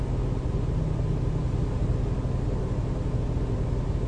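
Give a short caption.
Steady low rumble of a car, heard from inside the cabin, with no clear change.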